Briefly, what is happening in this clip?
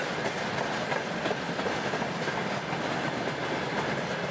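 Freight train of covered hopper wagons rolling past.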